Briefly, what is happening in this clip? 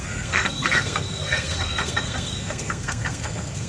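Domestic ducks giving rapid, short quacking calls as a dog chases them.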